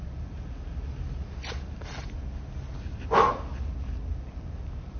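Steady low hum through a lectern microphone, with two short soft hisses about one and a half seconds in and a brief throat sound from the man at the microphone about three seconds in.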